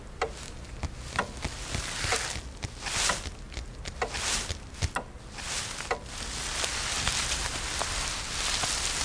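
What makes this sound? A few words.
clothing rustle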